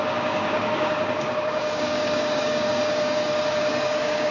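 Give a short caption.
Metal lathe running at a constant speed with a steady whine, its carbide-insert tool turning an aluminium engine spacer.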